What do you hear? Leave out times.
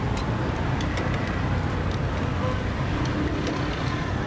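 Steady low rumble of street traffic around a charcoal grill stall, with a few light metallic clicks of tongs on the grill grate.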